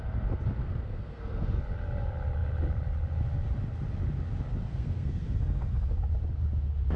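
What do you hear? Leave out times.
BMW car driven on a wet track.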